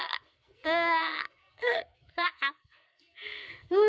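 Wordless high-pitched voice sounds: a string of short coos and calls, one held for about half a second near the start and a rising-then-falling call at the end, either the baby vocalising or an adult cooing at her to get a smile.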